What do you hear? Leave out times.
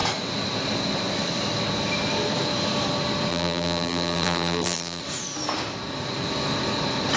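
Double-layer stretch film machine running: a steady mechanical drone with a constant high whine and a lower hum, and a few short sharp clicks or knocks along the way.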